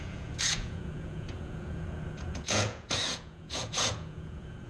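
A cordless drill running in several short bursts while driving screws in an electrical control panel, over a steady low hum.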